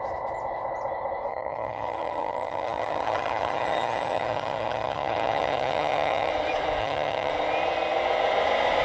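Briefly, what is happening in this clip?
Electric motors and gearing of a radio-controlled Komatsu WA470 model wheel loader and its mower attachment running.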